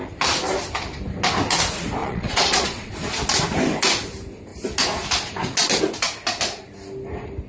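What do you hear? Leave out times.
A big bullmastiff–dogue de bordeaux cross snapping its jaws at soap bubbles: an irregular run of short, sharp snaps, some in quick clusters.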